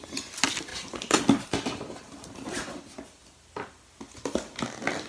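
Clear plastic accessory capsules and cardboard packaging being handled: scattered light clicks, taps and rustles as compartments of a toy box are pushed open, with a quieter stretch a little past halfway.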